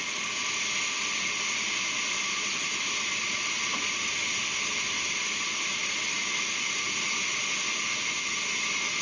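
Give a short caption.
Large vertical log band saw running and cutting lengthwise through a log as it is fed along the carriage: a steady, high-pitched hiss with a whine.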